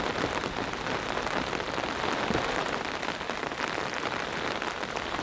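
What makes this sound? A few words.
rain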